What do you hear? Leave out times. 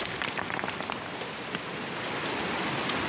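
Shallow river running over rocks: a steady rush of water.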